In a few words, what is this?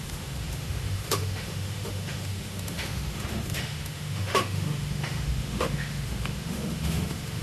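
campfire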